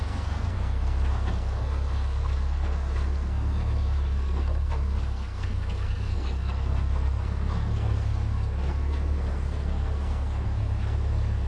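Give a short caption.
Mercury outboard motor running at a steady cruising speed, a constant low drone with no change in pitch, as the boat moves along calm water.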